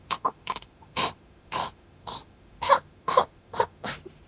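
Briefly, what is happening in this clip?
A girl's short vocal outburst.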